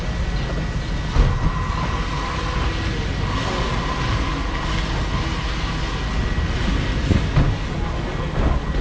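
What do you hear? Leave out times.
Steady low rumble and hiss with a few sharp knocks scattered through it.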